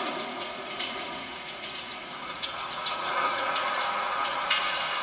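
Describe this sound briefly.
Experimental ambient sound piece made with popping candy, a knife, a drinking straw and modified kitchen utensils: a dense crackling texture full of tiny clicks, with a hissing wash that swells and fades several times.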